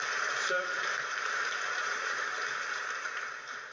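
Audience applauding in a large hall, heard from a played-back debate recording; it dies down near the end.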